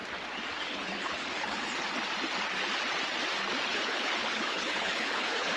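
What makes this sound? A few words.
stream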